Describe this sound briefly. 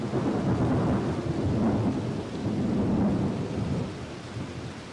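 Steady rain hissing down.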